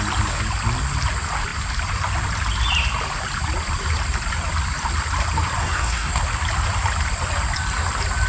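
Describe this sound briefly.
Small river running steadily, with a continuous trickling hiss of water, a low rumble underneath and a thin, steady high-pitched whine. A few faint short chirps come and go.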